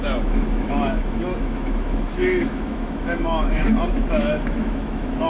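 Indistinct chatter of several voices over a steady drone of go-kart engines running on the track.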